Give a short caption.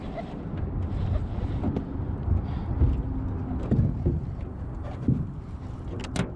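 Wind rushing over the microphone while a hooked fish is played from a small aluminium boat.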